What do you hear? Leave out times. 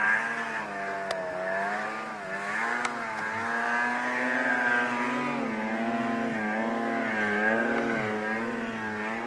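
Snowmobile engine revving up and down again and again as the sled climbs and carves through deep powder, over a steady lower drone.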